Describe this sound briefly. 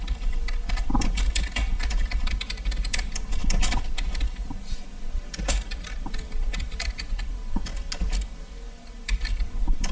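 Typing on a computer keyboard: a fast, irregular run of key clicks.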